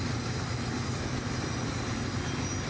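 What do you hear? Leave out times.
Three Alco RS-11 diesel locomotives passing close by at low speed under load, their engines running with a steady, heavy drone.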